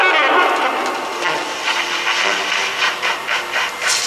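Jazz quartet's free improvisation dying away: wavering high tones fade out in the first half second, then scattered soft taps and clicks with a faint cymbal hiss from the drum kit, growing quieter.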